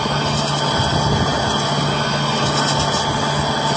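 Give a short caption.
Belt sander running, its abrasive belt grinding down a white-wood sword handle inlaid with brass diamonds: a steady motor hum under the rasp of sanding.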